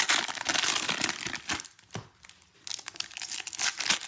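Foil wrapper of a Donruss Optic basketball card pack crinkling and tearing as it is ripped open by hand. The crackle is loud for about the first two seconds, eases off, then picks up again near the end.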